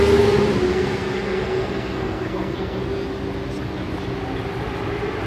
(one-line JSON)
{"title": "Brands Hatch GP Circuit, West Kingsdown, Longfield, UK - WSB 1998 ... Supersports 600s ... FP3 ...", "date": "1998-08-01 12:30:00", "description": "WSB 1998 ... Supersports 600s ... FP3 ... one point stereo mic to minidisk ...", "latitude": "51.36", "longitude": "0.26", "altitude": "151", "timezone": "Europe/London"}